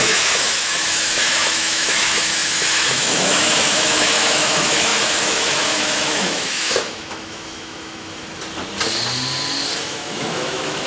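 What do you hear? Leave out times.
Trumpf TruMatic 3000R turret punch press punching holes in a steel sheet.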